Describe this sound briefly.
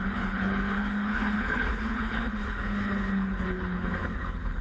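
Mini autograss racer's engine heard from inside the cabin at racing speed.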